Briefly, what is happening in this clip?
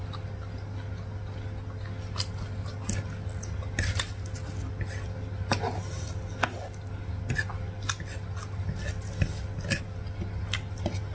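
Close-miked eating sounds: chewing instant carbonara noodles, with wet mouth clicks and smacks scattered throughout, over a steady low hum.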